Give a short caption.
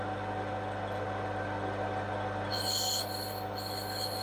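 Metal lathe running with a steady motor hum while a boring tool takes a light cut inside a spinning brass axle pump body.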